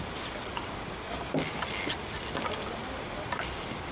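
A few sharp knocks and clicks as a climber crosses suspended wooden beams on a treetop rope course: the loudest, a dull knock, about one and a half seconds in, a quick double click about a second later, and one more near the end.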